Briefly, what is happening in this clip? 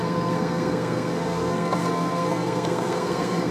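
Ankarsrum Assistent stand mixer's motor running steadily as its roller kneads a large batch of bread dough in the steel bowl, a constant hum with a regular low pulsing.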